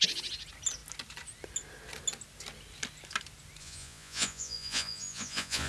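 Tits visiting a seed feeder: scattered light ticks and taps, with a few brief high chirps. Near the end comes a thin, high, wavering call lasting about a second and a half.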